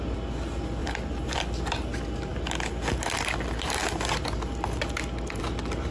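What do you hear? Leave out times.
Cardboard cereal box being handled and opened, its plastic inner bag crinkling, in scattered bursts of papery rustles and crackles over a faint low hum.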